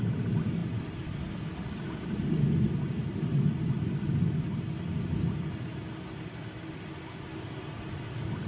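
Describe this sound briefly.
Steady rain of a heavy downpour.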